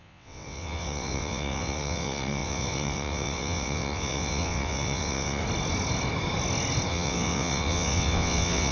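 Night chorus of insects and frogs fading in about half a second in: steady high chirping trills, one of them pulsing about twice a second, over a soft background hum.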